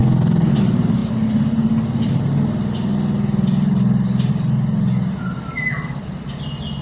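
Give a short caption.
Motorcycle engine passing close by.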